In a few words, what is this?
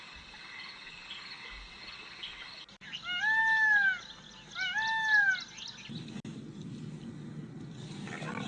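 animal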